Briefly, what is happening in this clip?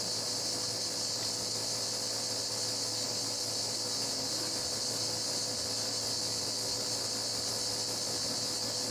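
Steady background noise with no speech.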